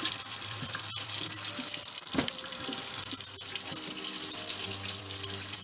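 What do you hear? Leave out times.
Kitchen faucet running steadily into a stainless steel sink, the stream splashing over hands being washed.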